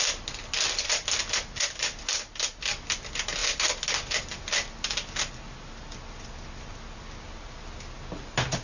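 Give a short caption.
3x3 speedcube being turned fast by hand, with plastic layers clicking and clacking in quick rattling runs.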